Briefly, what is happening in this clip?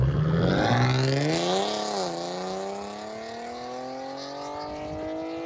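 Infiniti G37's 3.7-litre V6 through an aftermarket exhaust, accelerating hard as the car pulls away.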